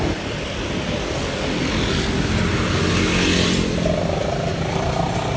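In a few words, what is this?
traffic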